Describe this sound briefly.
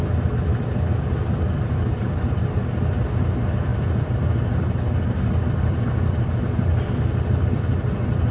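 Consul Facilite 10 kg top-load washing machine in its spin cycle, after a mechanical overhaul.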